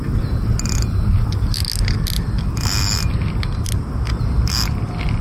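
Spinning reel and fishing line being handled: a handful of short, scattered clicks and scrapes over a low steady rumble.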